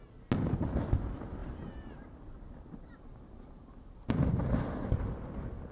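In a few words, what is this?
fireworks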